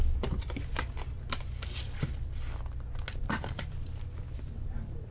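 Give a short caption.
Soft plastic card sleeve rustling and crinkling under gloved hands as a trading card is slid into a rigid plastic holder.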